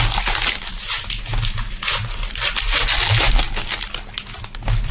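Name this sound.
card pack wrapper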